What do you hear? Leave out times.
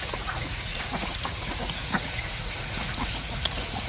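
Live chitol (knifefish) fry shifting and slapping wet against each other and the hands that scoop them in a tub of water, as scattered small clicks and slaps over a steady background noise.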